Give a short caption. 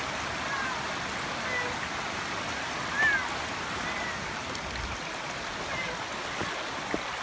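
Shallow creek running over rocks, a steady rushing water sound, with a few short high chirps over it.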